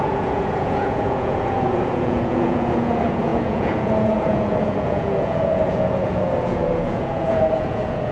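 Nagoya Municipal Subway 3050-series train running, heard from inside the car: steady running noise with a whine of several tones falling slowly in pitch as the train slows.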